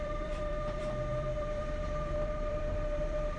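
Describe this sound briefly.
Bombardier TRAXX F160 MS (NS class 186) electric locomotive humming.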